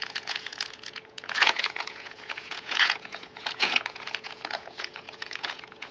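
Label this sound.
card pack wrapper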